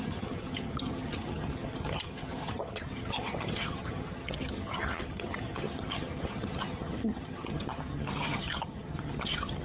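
Close-miked eating sounds as a soft chocolate mousse cake is chewed: many short, sharp, wet mouth clicks, with the spoon scooping into the cake.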